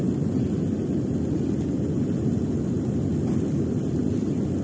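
Mount Ruang stratovolcano erupting: a steady, deep rumble with no breaks.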